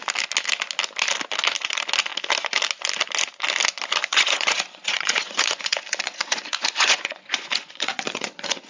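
A Lego minifigure blind-bag foil packet crinkling continuously as it is opened and shaken out. Small plastic Lego pieces drop onto the table among the crinkling.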